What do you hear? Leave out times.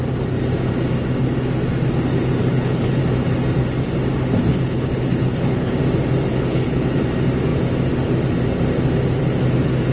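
Steady engine and road noise inside a moving truck's cabin at cruising speed, with a constant low hum and no change in pitch.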